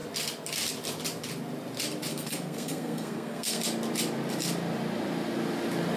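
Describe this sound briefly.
A 3x3 Rubik's cube being turned quickly by hand, a run of sharp plastic clicks and clatters from the layers snapping round.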